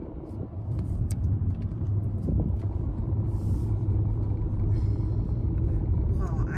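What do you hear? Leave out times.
Road noise inside a moving car's cabin.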